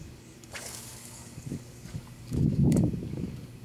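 A cast with a spinning rod: a swish about a second in as the rod whips through the air and the line pays out. Near three seconds there is a louder knock followed by a sharp click.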